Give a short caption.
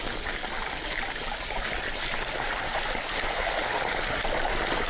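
Shallow stream water rushing and splashing around mountain bike wheels rolling through it, with scattered small clicks and ticks.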